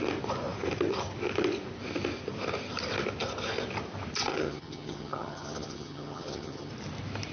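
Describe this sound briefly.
Close-up crisp crunching as soft freezer frost is bitten and chewed. The crunches come in irregular clusters of sharp crackles.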